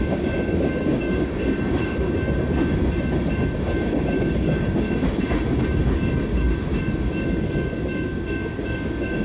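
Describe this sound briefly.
Freight train cars (tank cars and covered hoppers) rolling past at a grade crossing: a steady, heavy wheel-on-rail rumble with clickety-clack over the rail joints. A steady high ringing tone, likely the crossing bell, sounds above it.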